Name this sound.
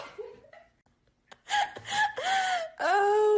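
laughter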